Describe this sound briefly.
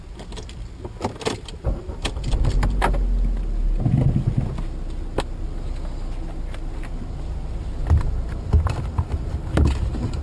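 Sounds inside a stopped car: a steady low engine rumble under scattered clicks and rattles, with a few sharp thumps.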